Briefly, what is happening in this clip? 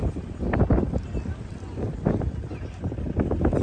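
Choppy water splashing and rushing against a moving boat's hull in irregular surges, with wind buffeting the microphone and a low steady hum underneath.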